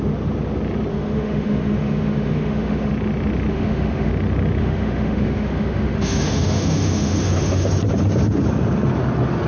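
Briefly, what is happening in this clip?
LiAZ-5293.54 city bus: its engine idling, heard from inside the bus.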